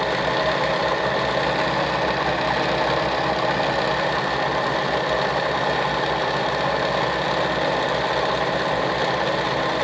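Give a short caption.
Singer 306M zigzag sewing machine running steadily at speed, sewing a decorative stitch pattern set by an interchangeable disc cam.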